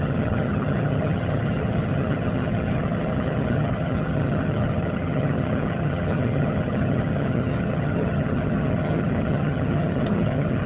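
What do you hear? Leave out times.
Aquarium air pump humming steadily, with the air bubbles from its line streaming up through the tank water.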